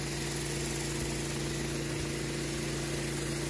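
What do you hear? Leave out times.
Pressure washer engine running at a steady pitch, with the hiss of the water jets in the rotary surface cleaner as it sprays the rubber surface.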